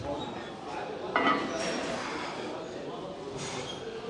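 Gym background: people talking, with metal weights clinking.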